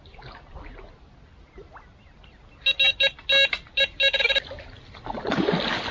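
Carp-fishing bite alarm beeping in a fast, broken run of loud tones for about a second and a half, signalling a take as a fish pulls line off the rod. A short rushing, rustling noise follows near the end.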